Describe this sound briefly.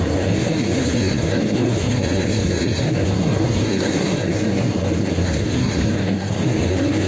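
Diesel freight locomotive horn sounding several long chord blasts with short breaks.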